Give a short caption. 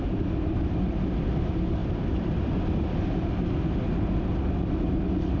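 Steady rumble of a car driving on a city road, its engine and tyre noise running evenly.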